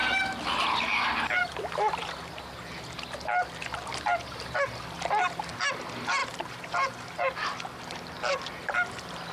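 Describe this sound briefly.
A flock of greater flamingos calling.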